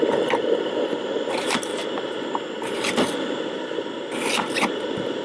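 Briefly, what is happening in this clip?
Campfire crackling, a steady hiss of flames with scattered sharp pops.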